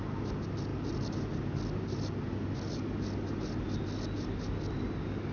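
Steady low hum and hiss of background noise, with short, irregular scratchy ticks of a stylus writing strokes on a tablet's glass screen.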